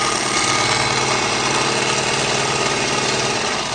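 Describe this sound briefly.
Singer 221 Featherweight sewing machine running under its electric motor, driving the machine through a freshly fitted Superbelt V-belt.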